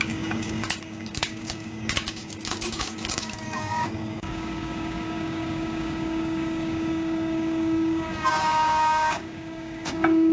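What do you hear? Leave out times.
Hydraulic press running with a steady, pitched motor-and-pump whine.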